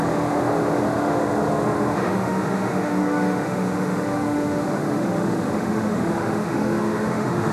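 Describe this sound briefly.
Several NASCAR-style stock car V8 engines running at speed on the track, making a steady drone whose pitch shifts slowly as the cars pass and pull away.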